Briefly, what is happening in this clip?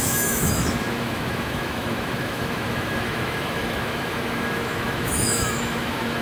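Class 923 'Doctor Yellow' Shinkansen train rolling slowly over a level crossing: a steady rumble and hum from the cars.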